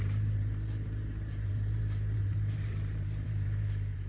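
A motor running steadily with an even, low hum.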